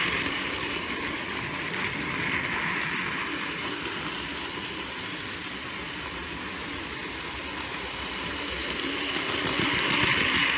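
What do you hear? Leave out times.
Battery-powered DX Train toy trains running on plastic track.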